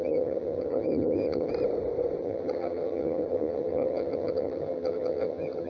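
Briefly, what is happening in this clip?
Rain and wind on an outdoor nest-camera microphone: a steady hum under a hiss.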